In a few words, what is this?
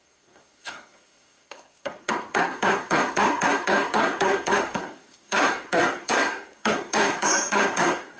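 hammer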